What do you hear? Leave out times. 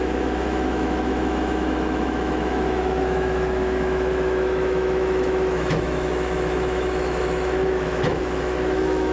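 Cat 297C compact track loader's diesel engine running steadily, heard from inside the operator's cab, with a constant tone riding over the engine rumble.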